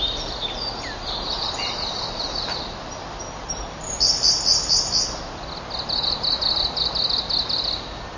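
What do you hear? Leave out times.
Songbirds singing: a string of short, high trilled phrases, some quick and rattling.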